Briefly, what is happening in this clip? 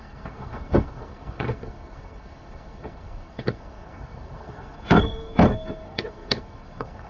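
Hammer blows on a long steel shaft set in a two-stroke chainsaw engine: sharp metal-on-metal strikes, each with a short ring.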